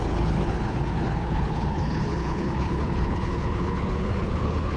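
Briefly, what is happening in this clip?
On-board sound of a racing kart's engine under race load, its pitch climbing and dropping several times as it accelerates and lifts through the lap, over a constant low rumble.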